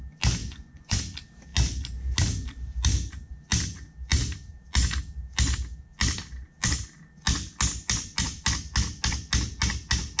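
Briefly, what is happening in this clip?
Hammer tapping a stuck wrist pin out of a Yamaha 760 jet ski piston, in a steady run of sharp metallic knocks.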